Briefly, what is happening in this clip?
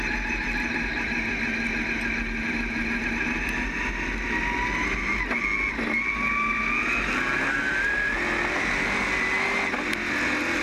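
Dirt late model stock car's V8 engine heard from inside the cockpit, running steadily at part throttle.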